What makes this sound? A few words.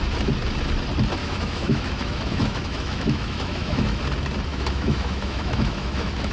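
rain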